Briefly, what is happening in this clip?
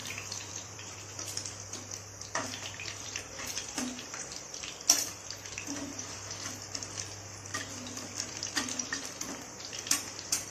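Masala-coated fish slices shallow-frying in oil in a nonstick pan.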